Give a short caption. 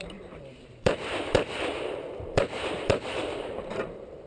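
Semi-automatic pistol firing a fast string of about two dozen shots, many in quick pairs.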